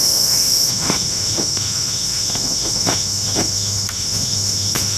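Crickets and other field insects trilling steadily, with a chirp repeating a little more than twice a second from about a second in. Two short sharp clicks about four and five seconds in.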